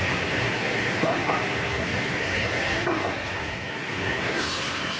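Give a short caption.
Large power saw running steadily as it cuts lumber.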